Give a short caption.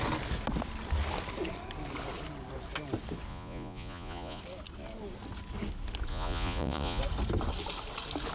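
A hooked musky thrashing and splashing at the side of the boat as it is scooped into a large landing net.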